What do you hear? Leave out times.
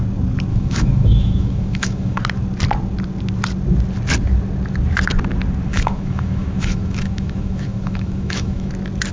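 Glossy slime clicking and popping as fingers poke and press into it: irregular sharp pops.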